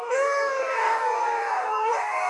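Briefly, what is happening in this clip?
Several dogs howling together in a loud chorus, their long wavering howls overlapping and rising and falling in pitch.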